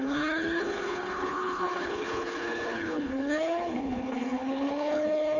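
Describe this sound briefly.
Suzuki GSX-R1000 drag bike's inline-four engine revving in a burnout, the rear tyre spinning on the wet track. The revs drop and climb again several times.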